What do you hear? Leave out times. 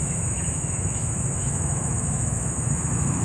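Steady high-pitched drone of insects, with a constant low rumble underneath.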